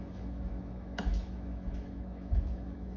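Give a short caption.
Small knife slicing a soft avocado and clicking against the ceramic plate beneath it: a few light clicks.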